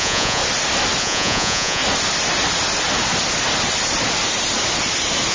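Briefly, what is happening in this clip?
A battery of truck-mounted multiple rocket launchers firing a salvo: a loud, continuous rushing noise of the rockets launching that starts abruptly and holds steady.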